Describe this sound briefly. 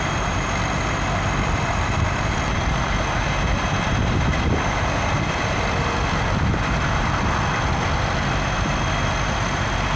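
Steady rush and rumble of a fire engine's pump running and fire hoses spraying water, with a high steady whine over it and a few dull low thumps.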